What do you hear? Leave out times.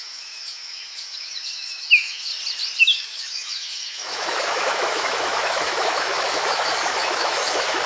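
Birds chirping in short, scattered calls.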